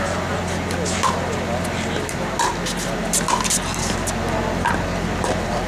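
A pickleball rally: about six sharp hollow pocks of paddles hitting the perforated plastic ball, irregularly spaced and coming a little faster in the middle.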